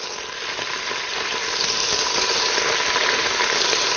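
Beef cubes sizzling in hot olive oil in an electric pressure cooker's inner pot on the sauté setting, as pieces of meat are dropped in to brown. A steady frying sizzle that grows a little louder over the first couple of seconds.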